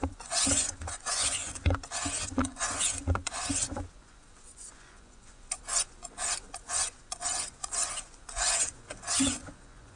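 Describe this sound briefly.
High-carbon steel knife blade drawn by hand across a flat sharpening stone: a faint series of quick scraping strokes in three runs, with short pauses between them.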